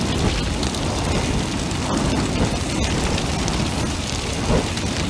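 A large bonfire burning: a steady low rumble of flames with faint scattered crackles.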